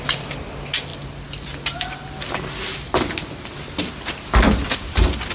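Footsteps on a moving truck's metal loading ramp and cargo floor: scattered light clicks and knocks, then two heavy thumps near the end.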